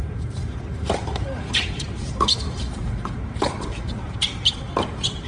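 Tennis ball being struck and bouncing on a hard court: a handful of sharp pops, irregularly spaced a second or two apart, with fainter high ticks between them.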